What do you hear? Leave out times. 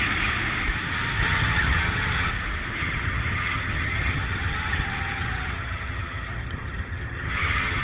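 Skiing down a groomed piste: a steady hiss and scrape of the edges on the snow, with wind rumbling on the camera's microphone.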